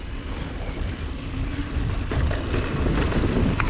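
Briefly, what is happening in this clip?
Wind buffeting the action camera's microphone as a YT Capra mountain bike rolls fast down a dirt trail, with a steady low rumble from the tyres and scattered clicks and rattles from the bike.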